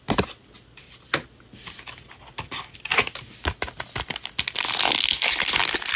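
A few light clicks of cards being handled, then a foil trading-card booster pack wrapper crinkling and tearing open, starting about two and a half seconds in and getting louder toward the end.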